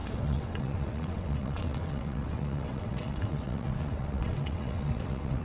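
Scattered light metallic clicks of a screwdriver and hex key working a small screw on an electric scooter's metal deck, over a steady low hum.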